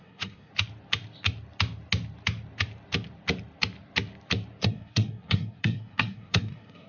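A wooden pestle pounding chopped onions in a stone mortar, a steady run of dull strikes at about three a second that stops about six seconds in.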